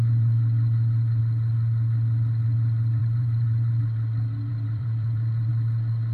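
Steady low drone of a heavy tow truck's diesel engine, heard from inside the cab, running while the rotator boom swings a load.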